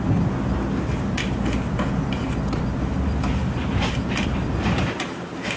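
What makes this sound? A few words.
kitten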